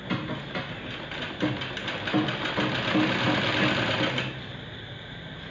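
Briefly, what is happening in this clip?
Sewing machine stitching fabric.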